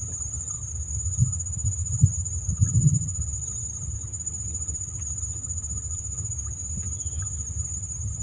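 A steady, high-pitched insect trill like that of crickets, running without a break. There are a few soft low thumps about one and a half to two and a half seconds in.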